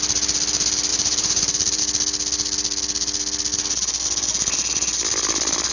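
A loud, steady hiss with a fast flutter, like an insect's buzz, with faint steady low tones underneath.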